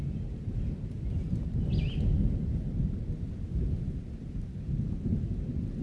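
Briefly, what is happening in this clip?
Thunder breaks in suddenly and rolls as a long, low rumble over steady rain.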